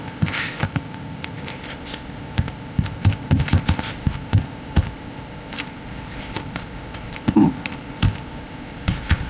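Computer keyboard being typed on, with irregular key clicks as a shell command is entered. A brief voiced hum from a person comes about three-quarters of the way through.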